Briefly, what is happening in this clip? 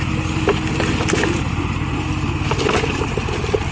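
Irregular sharp knocks and scrapes of a plastic bucket being tilted and rummaged through, with live fish and field crabs shifting inside, over a steady low motor hum.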